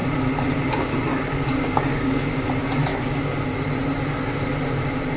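A steady low mechanical hum, with a few faint taps and clinks as rice is tipped into boiling water in an aluminium pressure cooker and spread with a perforated steel ladle.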